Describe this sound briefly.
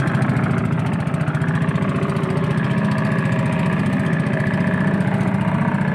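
Small boat's motor running steadily with a fast, even beat.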